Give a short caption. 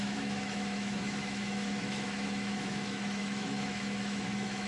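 Hydraulic oil press running steadily: its electric motor and hydraulic pump give a constant low hum while the press squeezes cocoa butter out.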